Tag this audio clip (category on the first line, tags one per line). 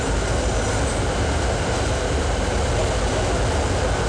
Soundscapes > Urban
metal
treads